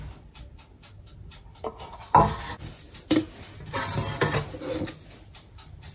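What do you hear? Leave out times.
Kitchen utensils and cookware being handled: a few sharp knocks and clinks, with short stretches of scraping in between.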